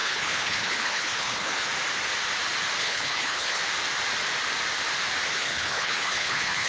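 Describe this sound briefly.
Heavy rain falling steadily on rooftops and foliage, an even hiss of downpour.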